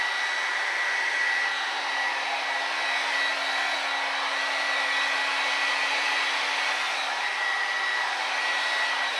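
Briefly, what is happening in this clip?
Handheld hair dryer running, a steady rush of blown air with a thin whine from its motor.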